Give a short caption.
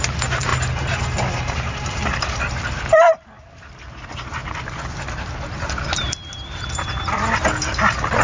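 Dogs playing together, panting.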